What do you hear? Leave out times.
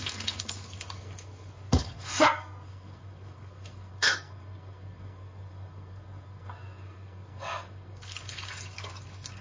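Cooking noises from a stovetop and sink: a few short hissing, water-like rushes and two sharp knocks of pan or utensils, over a steady low hum.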